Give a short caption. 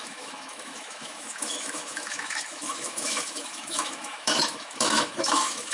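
Kitchen tap running into a sink as dishes are washed by hand, with a few sharp knocks and clinks of a plate and a steel pot being handled.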